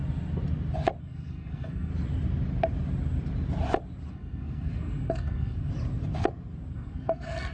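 Cleaver chopping peeled potato on a wooden chopping block: six sharp knocks at uneven intervals, roughly a second apart. A steady low rumble runs underneath.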